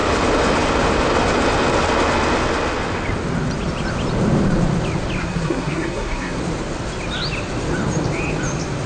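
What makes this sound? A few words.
jet airliner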